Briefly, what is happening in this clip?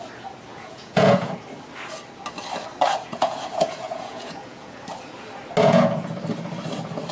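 A kitchen utensil clinking and scraping in a glass mixing bowl as grated cassava and coconut are worked together.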